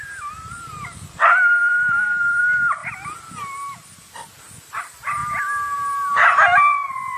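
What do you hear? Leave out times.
Coyotes howling and yipping: drawn-out, wavering howls in more than one voice, some overlapping, broken by short yips.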